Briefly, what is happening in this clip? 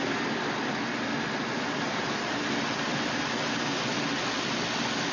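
Outdoor heat pumps, among them a Bard wall-mount unit, running in cooling mode: a steady rush of air from the condenser fans over a low, even hum.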